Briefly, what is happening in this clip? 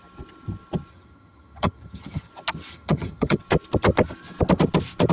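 Beech door rail being knocked down onto the Domino tenons in its stiles during a dry fit.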